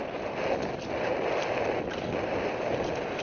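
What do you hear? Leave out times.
Mountain bike riding down a rocky dirt trail: knobby tyres rolling and crunching over roots and stones, with the bike rattling over the bumps.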